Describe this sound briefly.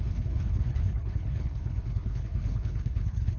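Motorcycle engine running at a steady idle, a loud, low, even pulsing.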